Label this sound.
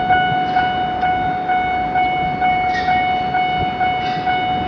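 crossing alarm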